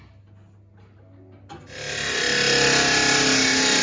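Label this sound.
angle grinder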